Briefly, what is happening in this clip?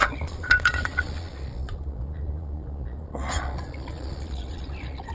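Birds chirping over a steady low rumble, with scattered sharp clinks and knocks of camp cooking gear, a steel pot, spoon and small stove, as coffee is made.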